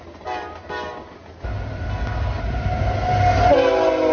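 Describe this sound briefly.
Diesel freight locomotive air horns sounding a series of long and short blasts, one blast dropping in pitch as the locomotive passes, over the low rumble of the locomotives and rolling train.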